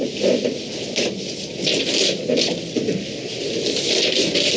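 Paper rustling and chair and foot shuffling in a small room as people shift and stand, with a few sharper rustles about one and a half seconds in and again near the end.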